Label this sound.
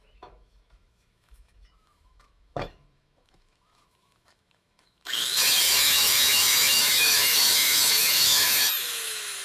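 angle grinder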